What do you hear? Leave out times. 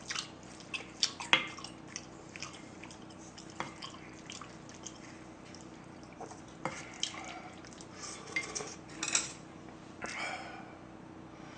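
Spoon and chopsticks clinking and scraping against a bowl of mixed rice, scattered irregular clicks while eating, over a faint steady hum.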